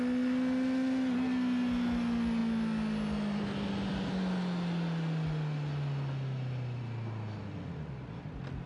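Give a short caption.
Motorcycle engine accelerating hard, its pitch climbing.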